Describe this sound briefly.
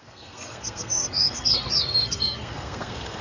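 Outdoor ambience fading in.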